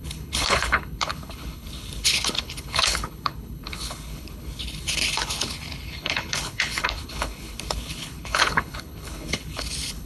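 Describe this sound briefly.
Paper pages of a large book being turned by hand: irregular short papery swishes and rustles, several over the span.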